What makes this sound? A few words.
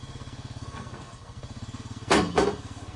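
engine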